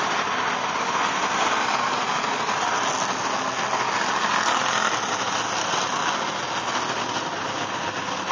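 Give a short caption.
A pack of enduro race cars running laps on an oval track, many engines blending into one steady, dense wash of sound.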